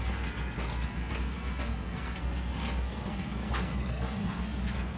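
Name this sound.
train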